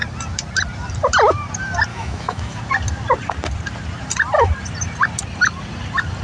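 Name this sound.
francolin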